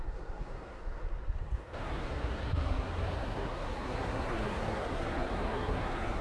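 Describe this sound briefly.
Sea surf washing onto a sandy beach, a steady hiss, with wind buffeting the microphone.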